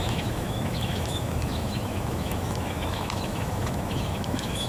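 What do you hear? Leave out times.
Soft hoofbeats of a horse trotting on a sand arena under faint outdoor ambience, with birds chirping in the background.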